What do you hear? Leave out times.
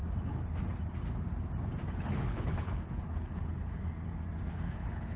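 Dennis Trident double-decker bus's engine and drivetrain running under hard throttle, heard from the upper deck as a steady deep drone.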